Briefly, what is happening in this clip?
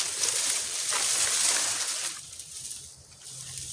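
Crunching and rustling in dry leaf litter.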